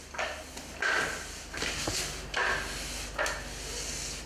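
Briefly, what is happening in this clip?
Sponge mop on a metal handle knocking and scraping over a tiled floor: irregular clacks and rattles.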